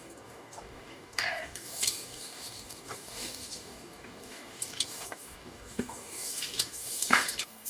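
Cutlery clinking and scraping against plates as Maggi noodles are eaten: quiet, scattered clinks, coming more often in the last three seconds.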